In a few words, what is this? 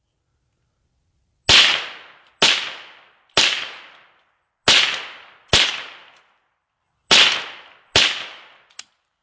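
rifle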